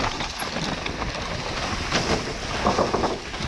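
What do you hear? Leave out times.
Mountain bike riding fast down a dirt bike-park trail: tyre noise on dirt and the bike rattling and knocking over bumps, with wind buffeting the microphone.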